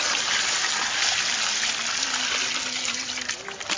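Muddy water gushing out of a pipe in a heavy, steady rush that eases near the end, with a few sharp clicks just before it ends.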